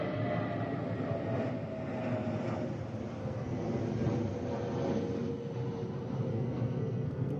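Airbus A320-232 passing overhead, its underwing fuel-tank vent cavities (the FOPP) giving the A320's well-known whistle. It is a steady howling tone that slowly falls in pitch as the plane goes by, over the rumble of its IAE V2500 engines.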